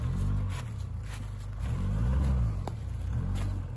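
Nissan Navara pickup's engine revving up and easing back down in short bursts, about three times, as the truck works over a rutted off-road track. A single sharp click is heard about three seconds in.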